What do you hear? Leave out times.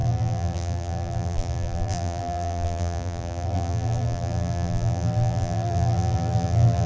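A steady mechanical hum: a strong low drone with a thin steady tone above it and a hiss over the top, with a few faint clicks.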